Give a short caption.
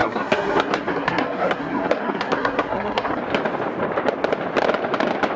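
Many fireworks and firecrackers going off at once.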